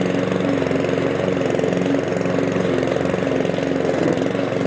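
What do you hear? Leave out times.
Cobra MX484SPCE lawn mower's 173cc petrol engine running steadily while the rotary mower cuts and collects grass at its lowest cutting height.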